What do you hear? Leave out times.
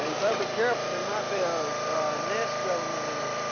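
A small petrol engine running steadily at an even speed, its held tones unchanged throughout, with short rising and falling pitched sounds scattered over it.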